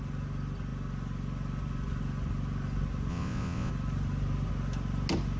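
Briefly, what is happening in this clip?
Hammer strikes on the wooden timber frame of a porch roof.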